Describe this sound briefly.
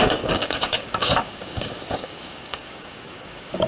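Pages of a spiral-bound paper book being turned by hand.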